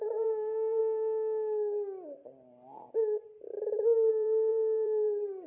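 Barbary dove (puter) cooing: two long drawn-out coos of about two seconds each, each held on one pitch and dropping at the end, with a short wavering sound between them.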